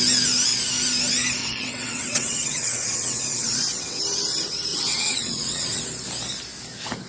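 Small electric motor and plastic gearbox of a 3D-printed 1/16-scale RC tractor whining faintly and wavering as it drives through long grass. The sound fades away near the end.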